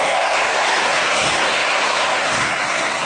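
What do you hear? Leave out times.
Church congregation applauding, with a few voices calling out, the sound gradually dying down.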